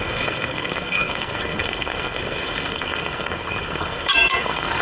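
Fish curry simmering in an iron kadai over a wood fire, a steady faint bed of soft crackling and bubbling. Near the end a short, loud pitched sound cuts in briefly.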